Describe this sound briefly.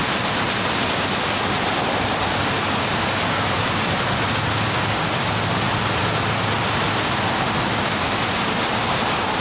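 Steady outdoor noise, an even hiss across the field.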